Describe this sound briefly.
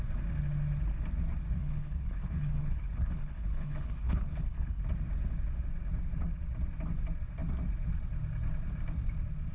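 A car driving steadily over a wet, potholed road: a steady low engine drone with road noise, and scattered small knocks and clicks.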